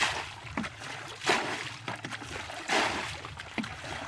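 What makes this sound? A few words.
water splashing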